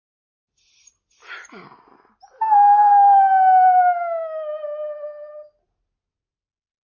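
A dog howls. Two short rough noises come about a second in, then one long howl that slides slowly down in pitch for about three seconds and stops.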